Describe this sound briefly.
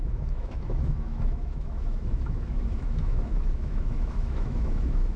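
Pickup truck fording a creek: water rushing and splashing against the truck over a steady low engine rumble, with scattered knocks.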